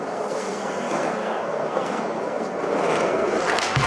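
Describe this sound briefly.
Skateboard wheels rolling on a smooth concrete floor, a steady rumble broken several times by the thuds and clacks of tricks and landings.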